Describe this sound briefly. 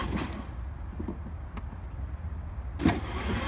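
Battery-powered kids' ride-on toy car driven in short spurts.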